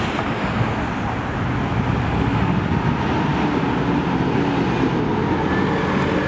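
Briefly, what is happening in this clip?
City transit buses running and pulling away amid steady street traffic.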